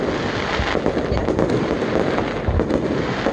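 Aerial fireworks bursting overhead: many sharp bangs and pops in quick succession, over a steady crackle.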